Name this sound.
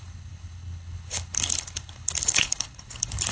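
paper wrapping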